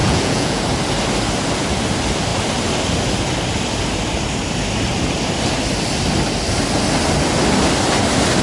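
Sea surf: waves breaking and washing in, with wind rumbling on the microphone.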